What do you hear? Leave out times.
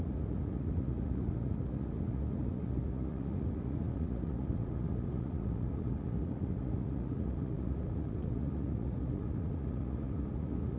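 Steady low rumble inside the cabin of an Airbus A319-132 on landing approach. It is the sound of its IAE V2500 turbofan engines and the airflow, heard from a window seat beside the wing.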